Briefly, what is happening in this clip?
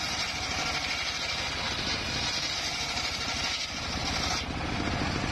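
Engine-driven homemade circular sawbench running steadily while its large blade rips acacia planks.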